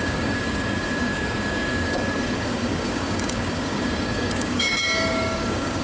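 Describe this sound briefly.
Ship's engine-room overhead crane travelling to the right along its rail under its electric travel motor, over steady engine-room machinery noise.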